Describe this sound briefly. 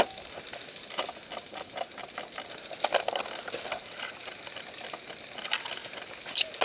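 Airsoft electric rifle (AEG) firing full-auto bursts.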